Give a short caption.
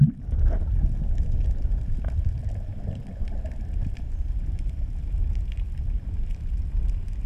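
Muffled underwater sound picked up by a camera in its waterproof housing.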